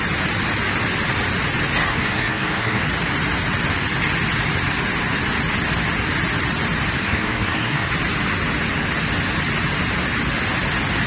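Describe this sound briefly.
Steady, even noise of a puffed corn snack processing line running, its conveyors, motors and fans blending into one unchanging din.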